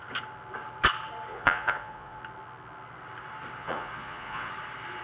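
Handgun shots on an indoor shooting range: a few sharp cracks, the two loudest about half a second apart roughly a second in, with fainter shots before and after them.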